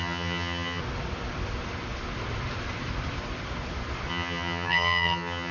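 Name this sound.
cat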